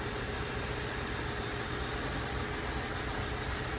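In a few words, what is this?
car engine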